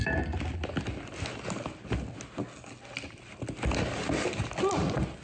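Hands ripping and pulling at a taped cardboard shipping box, with irregular knocks and scrapes as the box shifts.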